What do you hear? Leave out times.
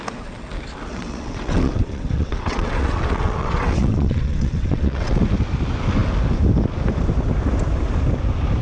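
Wind buffeting the microphone and tyres rumbling over a dirt trail as a downhill mountain bike descends, with scattered sharp knocks and rattles.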